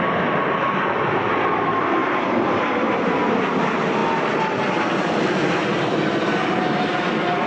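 Boeing 777-300ER's two GE90-115B turbofans at takeoff thrust as the airliner climbs out low overhead: a loud, steady jet roar with a faint whine that slides slowly down in pitch as it passes.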